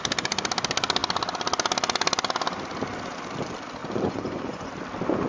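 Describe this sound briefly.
Small boat engine running under way.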